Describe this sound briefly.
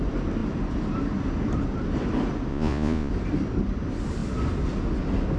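New York City subway car in motion, heard from inside: a steady loud rumble of wheels on rails with scattered clacks and brief squeals.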